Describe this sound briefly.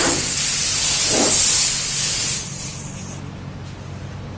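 Compressed-air blow gun blasting loose chalk dust off the steel hatch parts.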